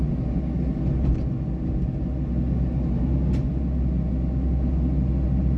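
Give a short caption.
Komatsu PC78US mini excavator's four-cylinder diesel engine running steadily under working load with a deep hum, heard from the operator's seat while the bucket digs into the soil. A few short sharp clicks sound over it.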